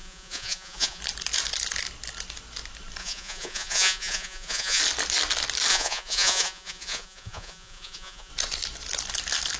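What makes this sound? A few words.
foil wrapper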